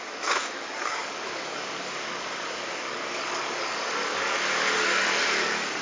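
A couple of quick slurps of noodles in the first second, then a motor vehicle passing on the street, swelling to its loudest about five seconds in and fading away.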